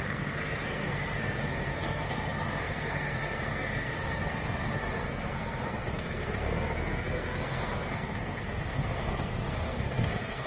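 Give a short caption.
AG120 rice combine harvester running steadily at work, its engine and machinery giving a continuous rumble with a steady high whine above it.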